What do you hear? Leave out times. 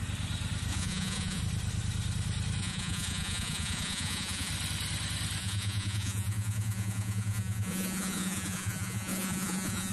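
2021 Triumph Bonneville T120's 1200 cc parallel-twin engine on its stock exhaust, idling in neutral.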